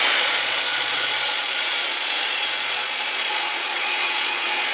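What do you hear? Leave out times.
Metabo sliding mitre saw cutting through a block of wood, its motor and blade running steadily under load.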